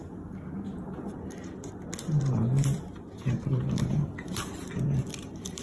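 Handling noise and scattered sharp plastic clicks from a bicycle handlebar phone holder being pressed and adjusted by hand. The loudest clicks come about halfway through and near the end.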